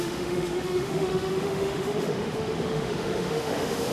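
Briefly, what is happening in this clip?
Tokyu 5050-series (4000 subseries) electric train pulling out of the station and accelerating past the platform. The whine of its traction motors rises steadily in pitch over the rumble of the cars running on the rails.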